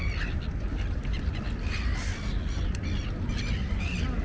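A flock of gulls calling repeatedly with short, harsh, bending cries, over a steady low rumble.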